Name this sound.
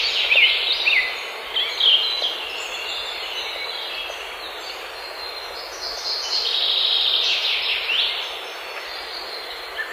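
bird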